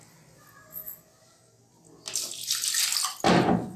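Water running for about two seconds, starting about halfway through, with a louder gush near the end; the first half is quiet.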